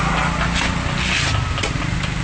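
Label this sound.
knock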